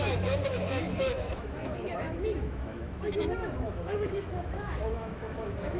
Centre, Cork, Co. Cork, Ireland - The Sunken Hum Broadcast 26 - Cork Night Outside the Old Oak
Standing outside of The Old Oak, a pub on Oliver Plunkett Street in Cork City. Catching tidbits of drunken chatter with a Zoom H4.